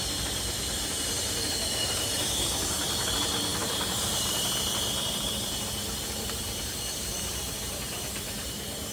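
Heavy truck's diesel engine running steadily at a low rumble, with a steady hiss above it.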